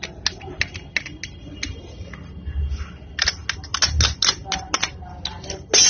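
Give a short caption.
A brush scrubbing the tip of a motorcycle spark plug to clean it: dry, scratchy strokes with scattered small clicks.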